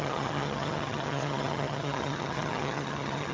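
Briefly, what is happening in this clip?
Heavy diesel truck engines running steadily at close range, a deep even hum with a low held tone and no revving or sudden blasts.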